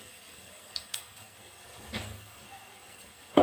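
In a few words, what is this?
spatula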